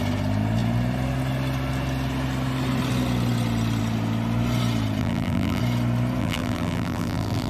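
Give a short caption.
Stump grinder engine running under load, its pitch dipping again and again as the cutter wheel bites into the stump and recovering between cuts, with rasps of grinding now and then.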